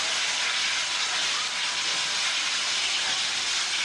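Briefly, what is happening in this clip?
Union Pacific 8444, a 4-8-4 FEF-3 steam locomotive, hissing steam steadily at close range.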